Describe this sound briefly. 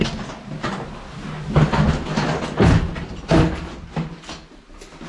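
Keys jangling and a room door's lock clicking as the door is unlocked and pushed open.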